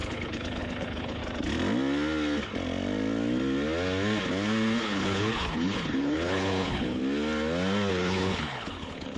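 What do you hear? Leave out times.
Dirt bike engine revving up and down as the bike is ridden on a trail, its pitch rising and falling repeatedly.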